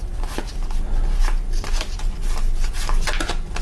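1993 Topps cardboard baseball cards being thumbed through by hand, each card sliding off the stack with a dry flick. The clicks and rustles come irregularly, several a second, and grow busier near the end.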